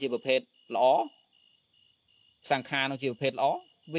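A man preaching in Khmer, pausing for about a second and a half in the middle. A faint, steady high-pitched tone runs underneath throughout.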